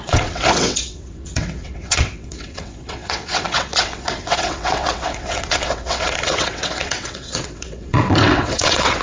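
Clear plastic wrapping crinkling and tearing as a bagged pack of yarn skeins is opened by hand. The irregular crackling runs throughout, with a louder burst of rustling about eight seconds in.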